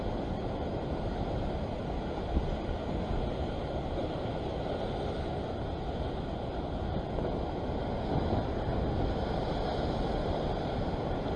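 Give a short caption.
Ocean surf washing and churning over a rock ledge, a steady rushing noise, with wind on the microphone.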